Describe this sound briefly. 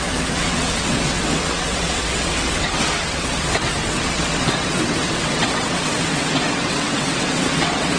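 Automatic motor-oil jug filling, capping, induction-sealing and labeling line running: a steady hiss of machinery noise with a few faint ticks.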